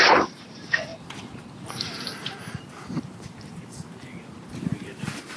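A garden-hose blaster wand nozzle spraying a strong jet of water onto a car, a hissing rush that cuts off under half a second in. After that there is only faint background.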